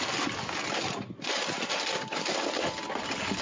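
Aluminium foil crinkling and crackling as it is folded and pressed by hand around a piece of meat, with a brief pause a little before one and a half seconds in.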